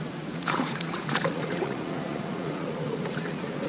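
Short scraping and knocking handling sounds in a small boat, about a second in and again briefly soon after, as a hooked crappie is brought up to the surface on a long crappie pole.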